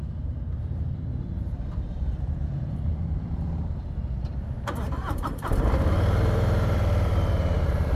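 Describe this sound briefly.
Harley-Davidson Low Rider's V-twin engine idling with a steady low rumble.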